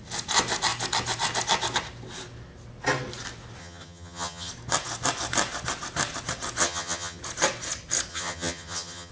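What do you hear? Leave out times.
Small hand saw cutting through a block of foam: runs of quick back-and-forth rasping strokes, broken by several short pauses.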